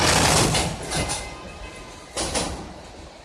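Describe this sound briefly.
Metro-North electric commuter train passing close by, loud, its wheels clattering over the rails in repeated bursts.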